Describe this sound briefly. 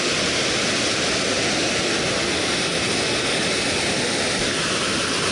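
Steady rush of water pouring over a dam spillway, an even noise that holds without change.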